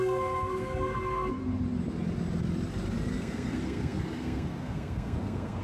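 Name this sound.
vehicle horn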